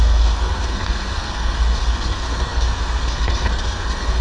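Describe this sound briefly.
Steady low electrical hum with hiss from the recording setup.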